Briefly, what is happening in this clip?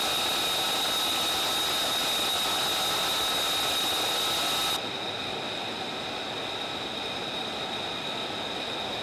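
F-35B's Pratt & Whitney F135 jet engine running at ground idle: a steady high-pitched whine over a rush of exhaust noise.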